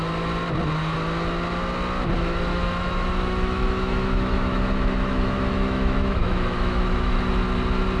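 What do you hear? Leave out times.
MV Agusta Brutale 800's three-cylinder engine under way on a downhill run, its revs rising and falling several times with throttle and gear changes.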